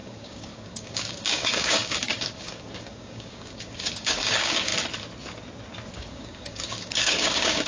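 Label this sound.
foil wrapper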